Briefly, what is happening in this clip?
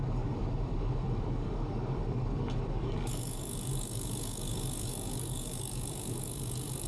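Small tabletop ultrasonic cleaner running, a steady low hum under a high hiss.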